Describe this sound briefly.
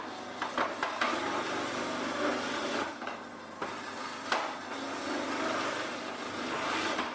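Electric vegetable grater running and shredding sticks of raw celeriac, a continuous noisy grinding that rises and dips as pieces are fed through, with occasional sharp knocks.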